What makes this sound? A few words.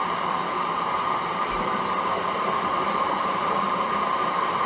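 washing machine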